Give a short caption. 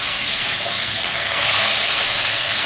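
Pieces of spleen, freshly washed and still wet, sizzling steadily in hot sesame oil in a nonstick pan.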